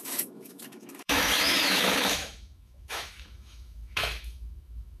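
Cordless power driver with a 15 mm socket spinning out a bumper mounting bolt in one steady burst of about a second. A few light clicks follow.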